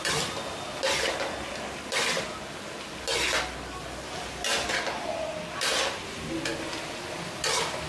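Metal spatula scraping and tossing pickled bamboo shoots and beef in a stainless steel wok: about nine sharp strokes roughly a second apart, with sizzling frying between them.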